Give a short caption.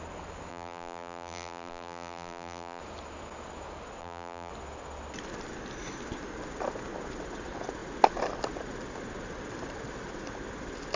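Steady high-pitched chirring of insects over the even rush of a river.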